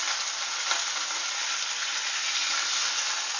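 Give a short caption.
Chicken pieces sizzling hard in hot oil in a nonstick frying pan, with a few sharp knocks as tongs turn the pieces.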